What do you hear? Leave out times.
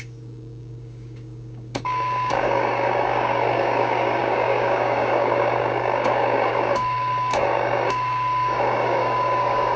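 Midland M-Mini CB radio's speaker.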